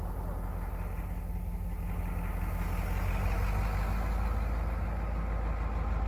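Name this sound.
locomotive engine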